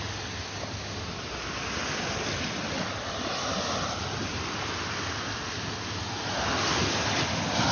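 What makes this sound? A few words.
ocean waves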